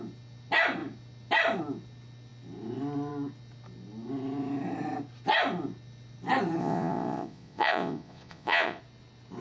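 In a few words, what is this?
dog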